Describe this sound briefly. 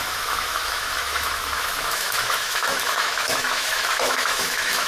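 Chicken pieces frying in hot oil in a wok, a steady sizzle with crackling pops, while a steel ladle scrapes and knocks against the pan now and then as the pieces are scooped out.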